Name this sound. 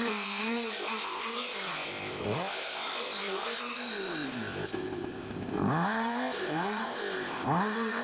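chainsaw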